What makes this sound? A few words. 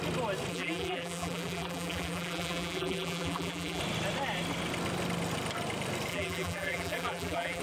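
angle grinder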